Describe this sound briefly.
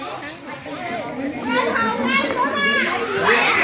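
A crowd of children at play, many high voices shouting and chattering over one another without a break.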